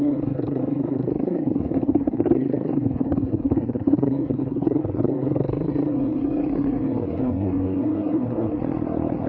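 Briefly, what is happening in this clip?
Dual-sport motorcycle engine running under way.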